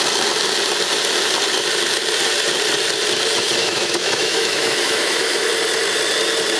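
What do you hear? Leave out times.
Saker 20-volt mini cordless electric chainsaw starting up and cutting through a log of African sumac, a very hard wood.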